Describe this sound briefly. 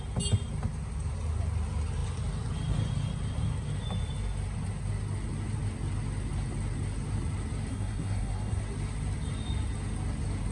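Pneumatic staple gun firing staples into a motorcycle seat base, fixing the seat cover, in short quick runs of sharp clicks.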